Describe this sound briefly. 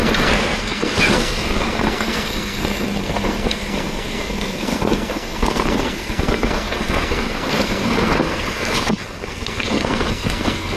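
YT Capra enduro mountain bike rolling down a rough, rocky single track: tyres crunching over gravel and rocks, with the bike's frame and parts clattering in constant small knocks and wind rushing over the microphone.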